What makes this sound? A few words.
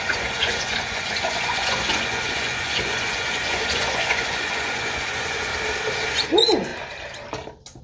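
water tap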